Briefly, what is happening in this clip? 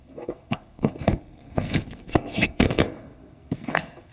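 A foxhound mouthing and chewing on a GoPro camera, its teeth knocking and scraping on the camera right at the microphone.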